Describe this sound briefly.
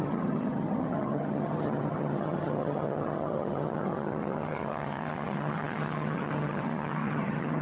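Canadair CT-114 Tutor jets flying past in formation, their single turbojet engines giving a loud, steady jet noise. The tone sweeps slowly up and down in pitch as the aircraft move across the sky.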